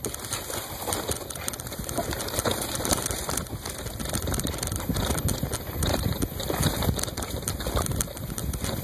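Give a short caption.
Bicycle ridden over a rough off-road trail through dry grass.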